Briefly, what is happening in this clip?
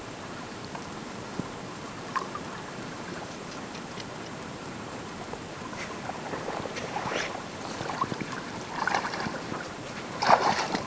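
Water splashing in short irregular bursts as a hooked rainbow trout is played in close and landed in shallow water.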